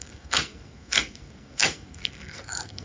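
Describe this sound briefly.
Hands pressing, kneading and stretching glossy slime in a glass dish.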